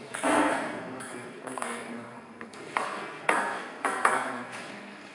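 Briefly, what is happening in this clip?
Table tennis ball clicking off bats and the table in a rally, each sharp hit echoing in the hall.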